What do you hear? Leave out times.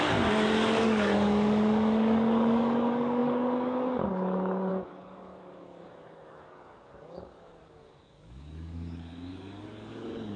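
Audi RS3 8Y's 2.5 TFSI turbocharged five-cylinder with an Akrapovic exhaust accelerating hard as the car passes, its note rising in pitch through the gears with short drops at each upshift.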